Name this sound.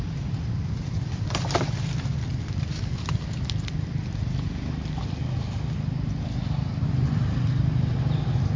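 engine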